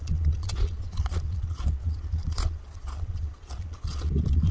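Golden-mantled ground squirrel crunching a potato chip: about six sharp, irregular crackles over a low, uneven rumble on the microphone.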